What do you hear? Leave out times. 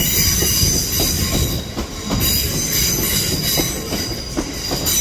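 Electric multiple-unit passenger train moving through station pointwork, its wheels squealing in high, wavering tones amid clicking and rumble over rail joints.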